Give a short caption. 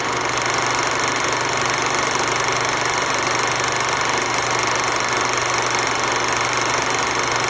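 A steady, unchanging hiss with a low hum underneath. There are no separate knocks, notes or voices.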